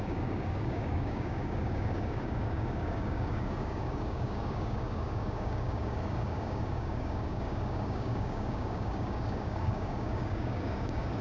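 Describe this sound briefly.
Car driving, heard from inside the cabin: a steady low rumble of engine and tyre noise on a wet, snow-lined road.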